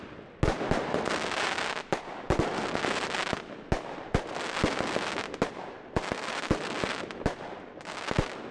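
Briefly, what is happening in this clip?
A home-built compound of five Blackboxx fireworks batteries (two Boosterblume, two Schwarze Witwe and one Hypnotica) firing in a 360-degree fan.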